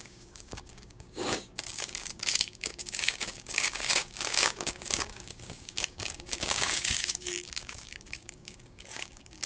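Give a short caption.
Foil wrappers of Panini NBA Hoops basketball card packs crinkling and tearing as the packs are ripped open and emptied by hand, in irregular bursts one after another.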